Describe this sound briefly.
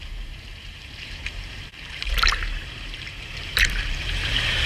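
Water sloshing and splashing as a Jeep Wrangler's tyres push through a shallow puddle and over the camera.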